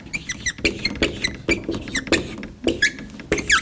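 Dry-wipe marker squeaking and tapping on a whiteboard as lines and numbers are written: many short squeaky strokes, some with a quick rise or fall in pitch.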